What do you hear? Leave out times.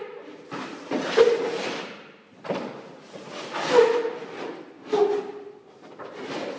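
Hockey goalie's skate blades pushing and scraping across the rink surface in a post-to-post drill. There are about six loud scrapes, each dropping in pitch and ringing on briefly.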